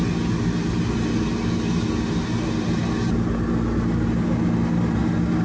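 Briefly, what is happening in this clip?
Steady, loud mechanical hum from a street-food frying stall, heard with the bubbling of oil in a large deep-fry wok.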